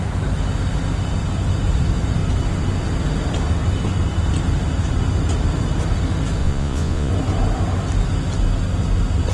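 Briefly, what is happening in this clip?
Steady outdoor ambience, mostly a deep rumble.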